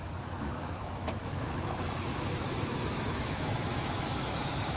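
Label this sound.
car engine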